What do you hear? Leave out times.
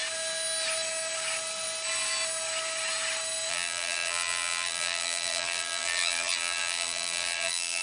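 CNC-converted Sieg mini mill cutting aluminium with a 1/8-inch carbide ball end mill: a steady running tone with motor whines that glide up and down in pitch as the axes trace curves.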